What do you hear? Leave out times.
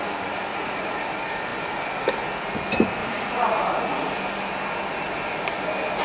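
Steady mechanical hum of workshop machinery.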